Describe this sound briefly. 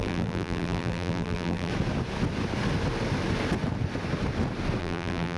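2012 Mini Cooper S's turbocharged 1.6-litre four-cylinder engine running hard on a track lap, heard from inside the cabin under a heavy, steady rush of wind and road noise.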